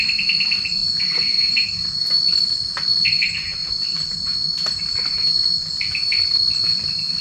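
Jungle insect chorus: crickets chirping in repeated bursts of fast pulses over a steady high-pitched drone, with a few faint clicks.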